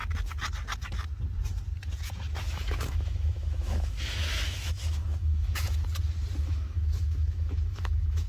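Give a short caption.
Light scratching and rustling with small clicks over a steady low hum.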